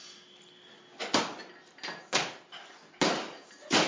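A 130 kg barbell loaded with rubber bumper plates is dropped onto a wooden lifting platform. It lands with a loud bang about a second in, then bounces three more times, each bounce coming a little sooner than the last.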